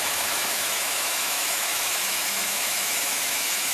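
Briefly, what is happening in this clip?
Oxy-fuel cutting torch on a CNC gantry cutter giving a loud, steady hiss as its oxygen jet cuts through steel plate.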